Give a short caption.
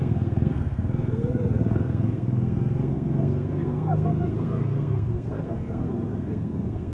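Street ambience.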